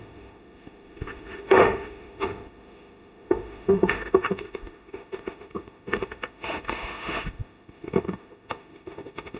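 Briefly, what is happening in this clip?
Scattered light knocks and clicks of wooden and metal parts being handled and fitted on a workbench.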